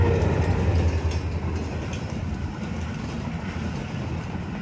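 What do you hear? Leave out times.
Diesel-electric locomotive of an express passenger train passing at speed.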